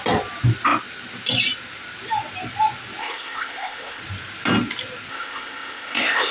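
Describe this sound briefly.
Metal ladle clinking and knocking against the side of a steel pot while stirring mushrooms. The strikes are irregular.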